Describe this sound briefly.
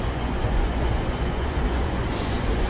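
Two coupled TransPennine Express Class 185 diesel multiple units running along the platform and past close by.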